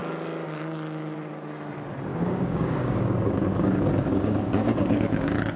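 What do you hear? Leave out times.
Inline-six engines of TC Bonaerense race cars. First one car holds steady revs.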